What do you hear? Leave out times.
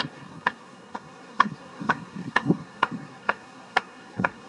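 Northern elephant seal bull giving its rhythmic clap-threat call.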